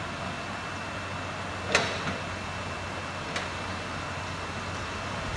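Worksite machinery running steadily with a low hum under a wash of noise. A single sharp metallic clank rings briefly about one and a half seconds in, with a smaller click a little later.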